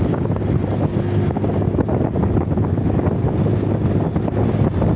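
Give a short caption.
Steady running noise from a vehicle on the move: a low engine hum under heavy wind buffeting on the microphone.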